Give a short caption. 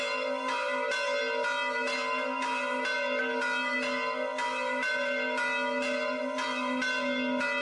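The two largest of three electrically swung church bells ringing together, their clappers striking again and again in an uneven, overlapping rhythm over a steady hum of tones.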